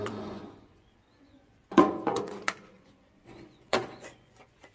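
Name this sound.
welding machine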